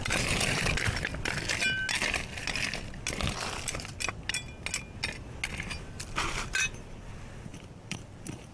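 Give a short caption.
Small stones and grit scraping and rattling.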